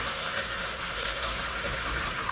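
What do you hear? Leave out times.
Steady hiss of background noise.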